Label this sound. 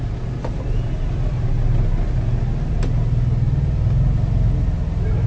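phone handling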